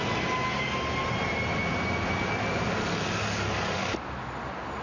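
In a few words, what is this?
tram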